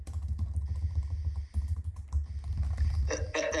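Rapid, irregular clicks of typing on a computer keyboard over a steady low hum, picked up through a call participant's microphone. A voice comes in near the end.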